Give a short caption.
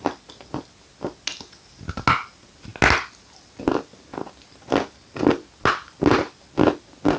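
Edible chalk of the "Giant" variety being bitten and chewed.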